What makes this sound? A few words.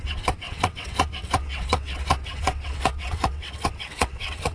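hand pump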